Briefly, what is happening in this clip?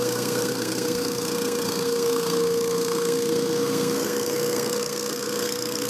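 Hurricane 314 stand-on leaf blower running flat out, its engine and fan giving a loud, steady whine over the engine hum and the rush of air.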